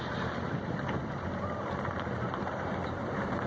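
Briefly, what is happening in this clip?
Corvette V8 engines running at low speed as a line of cars rolls slowly past, with background voices and some wind on the microphone.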